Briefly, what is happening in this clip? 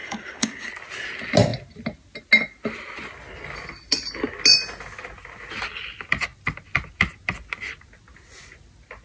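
Small plastic makeup items, lip gloss tubes, caps and palettes, clicking and knocking as they are handled and set down on a table: a string of sharp taps.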